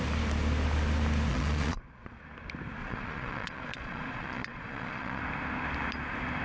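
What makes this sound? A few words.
background noise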